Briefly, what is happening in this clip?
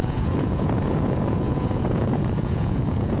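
Suzuki GSX-R1000 K4's inline-four engine running at speed under heavy wind rush on the bike.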